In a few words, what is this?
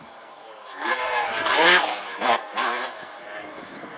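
motorcycle engine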